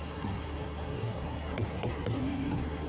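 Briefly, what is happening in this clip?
Stylus tip tapping and stroking on the glass screen of an iPad Pro, heard as irregular clusters of light clicks.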